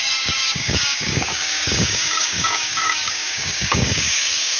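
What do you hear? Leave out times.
Electric grinder working a large curved steel blade: a continuous harsh grinding with a high whine, many short knocks and clicks as the blade is moved against the wheel, and the pitch sagging and recovering a few times under the load.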